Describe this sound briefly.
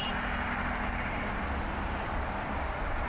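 A steady low rumble.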